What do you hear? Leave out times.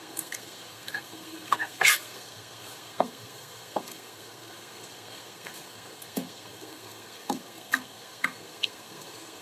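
Knife and utensils knocking and clicking on a cutting board at irregular intervals over a steady hiss, as seafood is cut up for sashimi.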